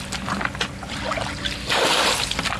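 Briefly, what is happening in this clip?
Muddy water being bailed out of a shallow pool with a plastic bucket.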